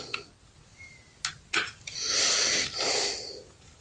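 A few faint, sharp clicks of a screwdriver working the terminal screw of a contactor coil, the loudest about one and a half seconds in, followed by two soft breaths.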